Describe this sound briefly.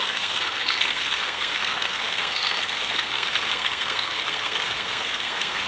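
Steady sound of running or splashing water, an even hiss like a stream, cascade or fountain.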